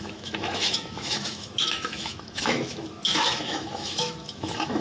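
Metal spoon scraping and clinking against a cooking pot as a wet mixture of raw rice, meat and vegetables is stirred, in irregular strokes about once a second.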